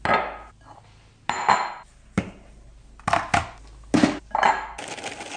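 Glass kitchenware, a measuring cup and a mixing bowl, being set down on a stone countertop: a run of about seven separate clinks and knocks. A steady hiss comes in about four and a half seconds in.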